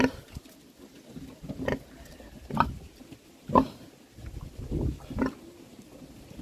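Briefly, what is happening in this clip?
A sow and her piglets grunting in a pen, as a scatter of short separate sounds.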